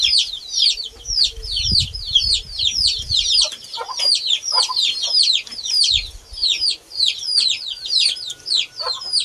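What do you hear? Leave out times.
Domestic chicks peeping nonstop.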